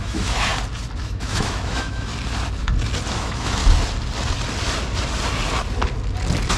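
Cat crunching dry kibble from a plastic bowl, an irregular crackling, over a steady low rumble, with a couple of sharp clicks near the end.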